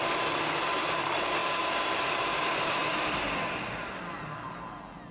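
Electric hand mixer with twin beaters whipping egg whites and caster sugar in a glass bowl into meringue: a steady motor whir that fades away over the last two seconds.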